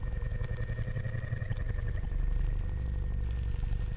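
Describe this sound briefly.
Experimental drone soundtrack: a dense, pulsing low rumble under two sustained tones, one mid-pitched and one high, that waver slightly in pitch.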